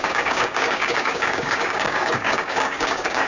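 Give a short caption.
A roomful of people applauding.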